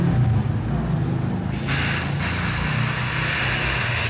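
Aerosol hairspray can spraying onto styled hair: a steady hiss lasting about two and a half seconds, with a brief break just after it starts.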